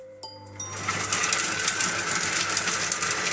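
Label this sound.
food processor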